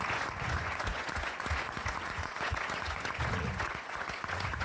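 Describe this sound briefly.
Audience applauding.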